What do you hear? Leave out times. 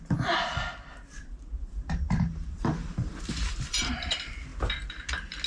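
Metal pipe fittings and tools being handled.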